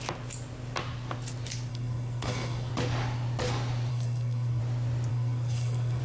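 Claw hammer striking a dry-ice-chilled hot dog on a plastic board: a series of sharp, separate taps, about eight blows at an uneven pace over the first four seconds, breaking the hot dog into pieces.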